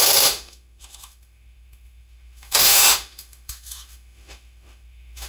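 Two short bursts of rapid mechanical rattling during work on an engine: a longer one just after the start and a shorter one about halfway through.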